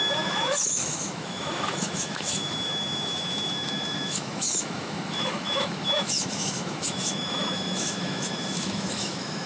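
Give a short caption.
Traxxas Summit RC rock crawler's electric drivetrain crawling slowly over wooden planks: a faint steady high whine with a few short scrapes and knocks.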